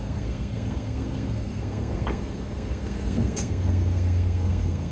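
A few light metal clicks as a new CV axle is worked into the front wheel hub, over a steady low hum, with a louder low rumble for about a second near the end.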